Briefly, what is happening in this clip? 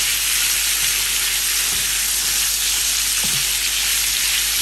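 Sliced chicken breast sizzling in melted butter in a nonstick frying pan: a steady hiss, with a spatula now and then scraping and turning the pieces.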